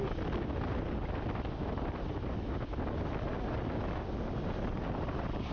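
Wind buffeting the microphone of a camera on a moving motorcycle: a steady rushing noise with no clear engine note.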